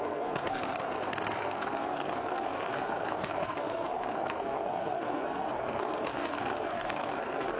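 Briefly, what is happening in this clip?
A ride-on miniature railway train's wheels running on the track, heard from the caboose.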